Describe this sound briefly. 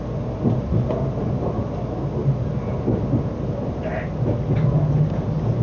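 Running noise of a limited express train heard from inside the passenger car.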